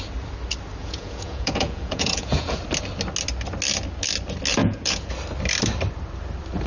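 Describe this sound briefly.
Hand ratchet with a 12 mm socket clicking in short irregular runs as the flange nut is tightened back down onto the positive battery terminal.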